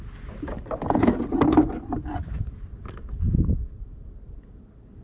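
Handling noises in a plastic fishing kayak as a small pike is brought in: a cluster of knocks, clicks and scrapes, then a single dull knock about three and a half seconds in.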